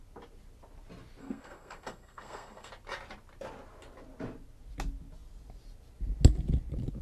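A pair of dice being rolled across a table: scattered light clicks, then a sharp knock with low thumping about two-thirds of the way through.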